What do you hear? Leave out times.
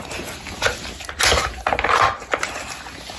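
German Shepherd puppy working a hard plastic dog treat-puzzle toy with her nose: irregular clicks, knocks and scraping as its sliding tiles, knobs and disc are pushed about, with sniffing in between.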